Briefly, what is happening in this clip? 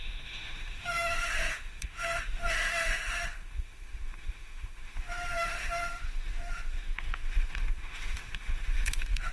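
Mountain bike rolling down a rough, muddy dirt trail: a steady low rumble of tyres and frame, with sharp rattling clicks from the bike.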